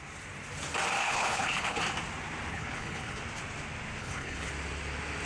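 Clear plastic bag rustling and crinkling as it is handled and pulled out of a plastic bucket, loudest for about a second near the start. After that a steady low hum carries on.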